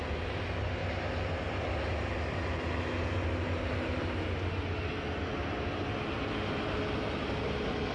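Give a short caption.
2017 Bobcat T770 compact track loader's diesel engine running steadily, its pitch shifting slightly a few times.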